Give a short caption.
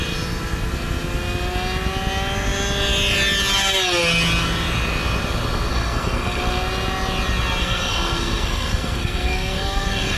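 Radio-controlled model airplane's motor and propeller droning as it circles, the pitch wavering.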